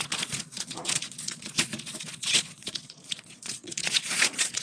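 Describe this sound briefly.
Paper mailer envelope being torn open and its paper crinkled by hand: dense crackling and rustling.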